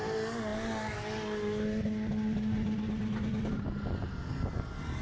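Several autocross race cars' engines running at high revs on a dirt track, their notes rising and falling as the cars pass and corner.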